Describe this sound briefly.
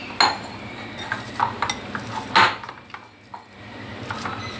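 A glass mixing bowl knocking and clinking against a stone countertop while dough is kneaded in it by hand: scattered light ticks.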